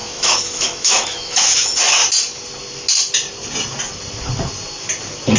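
Metal kitchen utensils and cookware clattering as they are taken from a dish rack and handled: a string of sharp clinks and knocks, then a heavier knock about five seconds in.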